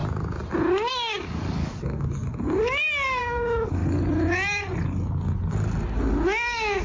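A grey-and-white cat meowing four times, a couple of seconds apart. Each meow rises and then falls in pitch, and the second one is drawn out longest.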